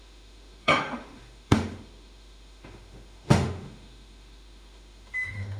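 Samsung microwave oven: three sharp clunks as the door is opened, the glass bowl set in and the door shut. Then a short keypad beep about five seconds in, and the oven starts running with a steady low hum.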